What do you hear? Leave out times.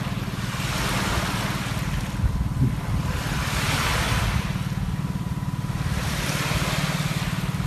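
Small waves washing onto a sandy beach.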